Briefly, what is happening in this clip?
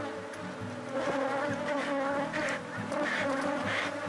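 Honeybees buzzing in a steady drone around an open hive, the colony agitated and more defensive than usual.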